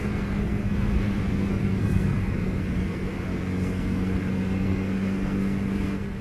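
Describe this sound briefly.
Suzuki B-King's inline-four engine running at steady, unchanging revs, with wind and road noise, heard from a helmet-mounted camera microphone as the motorcycle rides along.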